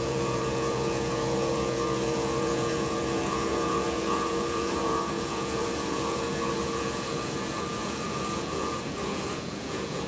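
Omag Blade5 five-axis CNC machine running, its spindle-driven tool milling a stone block: a steady machine hum with several held tones over a hiss of cutting noise. It grows slowly quieter over the last few seconds.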